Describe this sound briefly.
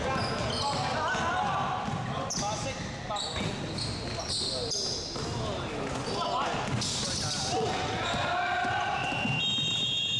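Basketball being played on a wooden court in a large echoing sports hall: a basketball bouncing, short high-pitched sneaker squeaks, and players' voices calling out.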